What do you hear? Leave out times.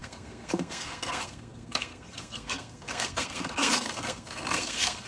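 Styrofoam boards scraping and rubbing against each other as they are handled and pressed together, an irregular run of scratchy squeaks and rustles.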